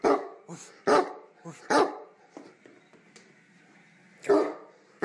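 Great Dane barking: four barks in quick succession, a pause of about two seconds, then two more barks.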